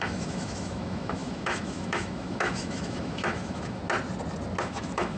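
Chalk on a chalkboard: a string of about eight short, sharp taps and scrapes, irregularly spaced, as chalk strokes are drawn.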